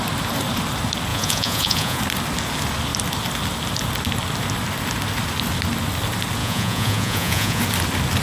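An egg frying in fat in a hand-forged egg spoon over campfire coals: a faint, steady sizzle with a few sharp pops, several about one and a half seconds in and one about five and a half seconds in.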